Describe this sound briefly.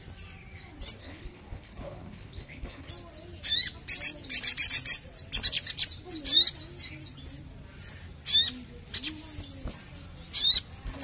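Sogok ontong (sogon) bird calling in bursts of quick, sharp, rising chirps, with short pauses between the bursts.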